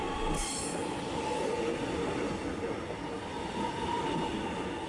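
X'Trapolis 100 electric suburban train moving away along a station platform: steady rumble of the running train with a high whine over it.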